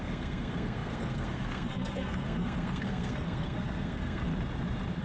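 Cabin road noise of a car driving on a gravel road: a steady rumble of tyres on gravel and the engine running, with a few scattered ticks.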